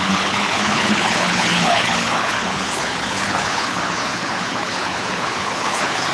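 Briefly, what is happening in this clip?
Road traffic on a wide city street: a steady wash of passing cars that swells and fades several times.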